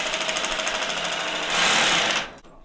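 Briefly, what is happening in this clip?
Cordless drill powering a DeWalt metal shears attachment, cutting corrugated sheet-metal roofing with a loud, rapid chatter.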